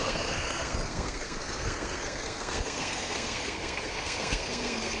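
Tubewell water gushing into a small concrete tank and churning, a steady rushing.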